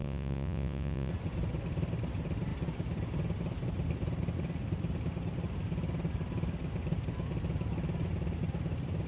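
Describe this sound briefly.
Honda Click 125i scooter's single-cylinder engine running with a steady low rumble that does not let up.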